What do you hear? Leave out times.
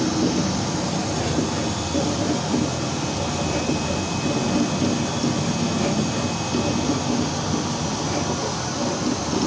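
Vulcan FC-500VC flatbed cutting plotter running as its cutting head works across a sticker sheet: a steady mechanical hum with a constant hiss over it.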